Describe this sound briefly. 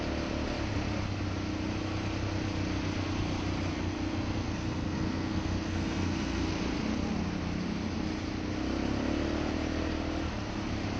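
ATV engine running steadily while driving, its pitch rising and falling a little with the throttle, over a continuous rush of road and wind noise.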